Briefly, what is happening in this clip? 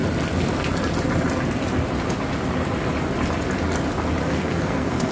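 Pot of spicy hot pot broth simmering over a gas burner: a steady bubbling hiss with small scattered pops.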